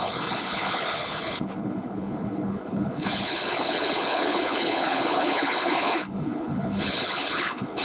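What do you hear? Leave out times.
A lathe tool cutting the outside of a spinning mulberry bowl blank on a wood lathe: a steady shearing hiss of wood being cut, broken by several short pauses where the tool comes off the wood. The lathe's motor hums underneath.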